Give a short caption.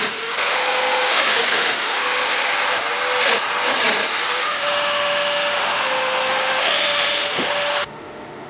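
Festool Domino joiner cutting mortises in red oak, its dust extractor pulling through the hose: a steady motor whine over the hiss of the extraction, dipping briefly a few times between plunges.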